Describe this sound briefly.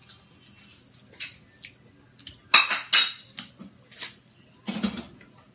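Cutlery clicking and scraping against plates and bowls while picking at seafood, in scattered short taps.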